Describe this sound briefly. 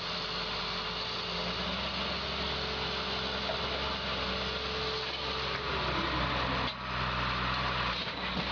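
Heavy diesel machinery running steadily.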